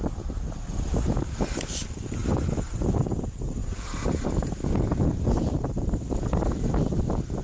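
Wind buffeting an outdoor camera microphone, an irregular low rumble in gusts, with a single sharp click about two seconds in.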